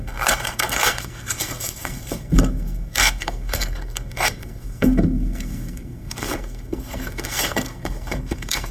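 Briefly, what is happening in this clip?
Trading-card boxes being unwrapped and opened by hand: tearing of wrapping and cardboard, with rubbing and scraping as the boxes and a foil-wrapped pack are handled, in a string of short rips and clicks.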